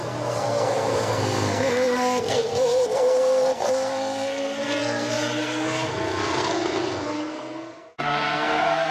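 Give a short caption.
Formula One car engine running at high revs, its pitch climbing and dropping through gear changes.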